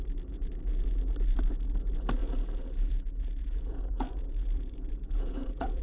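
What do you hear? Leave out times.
A small vehicle riding slowly through dense street traffic.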